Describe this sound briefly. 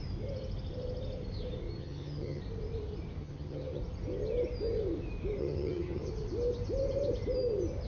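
Dawn chorus of many birds: high, overlapping songs and trills throughout.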